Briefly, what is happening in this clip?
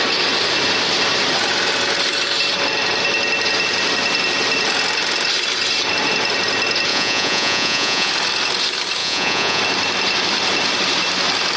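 Automatic leno mesh bag sewing machine running: the industrial sewing head, conveyor belts and rollers make a fast, steady mechanical clatter.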